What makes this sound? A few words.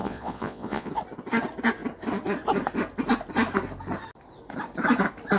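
poultry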